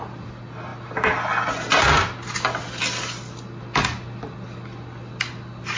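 A metal baking sheet set down on a granite countertop, then ceramic baking dishes knocking and sliding on it as they are placed and shifted into position. There are a few sharp knocks, the loudest about two seconds in and another near four seconds, with scraping between them.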